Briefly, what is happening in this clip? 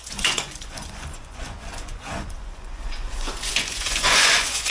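Cavity blockwork and plaster being broken out of a wall by hand, with rubble crumbling and falling and scattered sharp cracks and knocks.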